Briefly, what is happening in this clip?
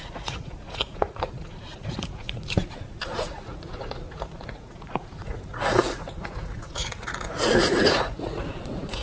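Close-miked eating of a soft cream cake dessert: chewing and wet mouth sounds, with short clicks and scrapes of a metal spoon against a plastic tub.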